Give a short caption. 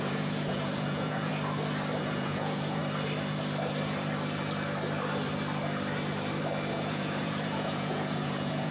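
Aquarium filter and pump running: a steady rush of moving water with a low, even hum underneath.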